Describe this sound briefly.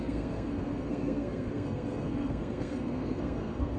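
New York City subway car (G train) running on the tracks, heard from inside the car: a steady rumble of wheels and running gear.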